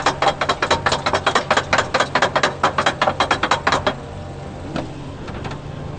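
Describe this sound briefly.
Ghost train car climbing a chain-driven lift ramp, its anti-rollback ratchet clicking rapidly and evenly over a low steady hum.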